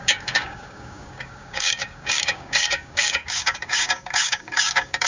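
Hand ratchet wrench clicking as it tightens a stainless steel lag bolt into a wall anchor: a few single clicks, then from about one and a half seconds in quick back-and-forth strokes, two or three a second. The anchor is one that he feels is not grabbing.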